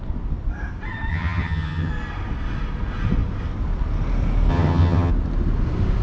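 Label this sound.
rooster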